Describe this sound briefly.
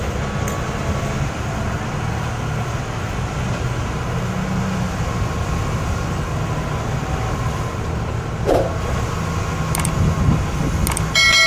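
Distant diesel engines of rigid haul trucks and an excavator working an open-pit mine.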